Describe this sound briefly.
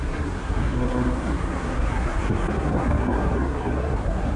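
Fireworks display: aerial shells bursting at a distance, their booms running together into a rolling rumble.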